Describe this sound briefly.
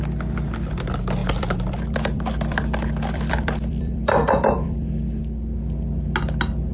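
Small metal whisk clinking and tapping against a glass mixing bowl as batter is whisked, in scattered sharp ticks.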